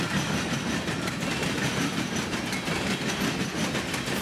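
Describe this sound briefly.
Freight cars of a CN mixed freight train rolling past close by at speed: steady, loud noise of steel wheels on the rails.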